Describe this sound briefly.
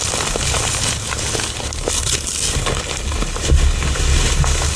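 Reformed blocks of iron oxide powder and cornstarch being crushed and crumbled, a continuous crunchy crumbling full of small crackles.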